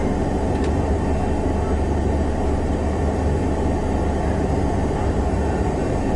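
Steady low rumble and hum inside a standing train carriage, heard through the closed window, with no wheel or track noise.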